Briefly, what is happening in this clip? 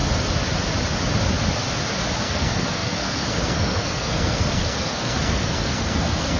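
Large glacier-meltwater waterfall pouring down rocky tiers: a steady, loud rush of water.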